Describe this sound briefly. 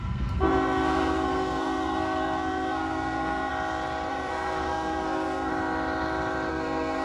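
Locomotive horn sounding the grade-crossing signal of long, long, short, long blasts, each one a chord of several tones at once; the last blast is the longest. A low rumble of the moving train runs underneath.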